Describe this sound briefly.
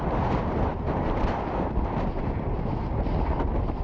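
Loud, steady wind buffeting on a jockey's helmet-camera microphone at full gallop, with irregular thuds of galloping hooves on turf beneath it.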